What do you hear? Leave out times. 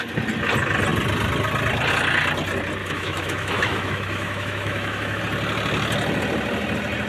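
Powertrac Euro 50 tractor's three-cylinder diesel engine running as the tractor is driven, heard from the driver's seat.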